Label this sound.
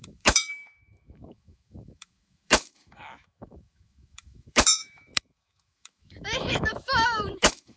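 pistol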